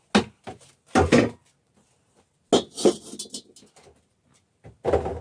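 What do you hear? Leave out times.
A large metal pan and a domed steel lid being handled and set down.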